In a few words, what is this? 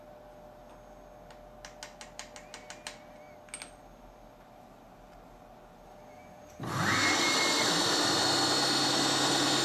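milling machine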